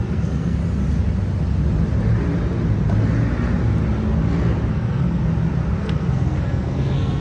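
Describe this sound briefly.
Steady low background rumble, with a few faint clicks from hands working the brush cutter's plastic engine cover.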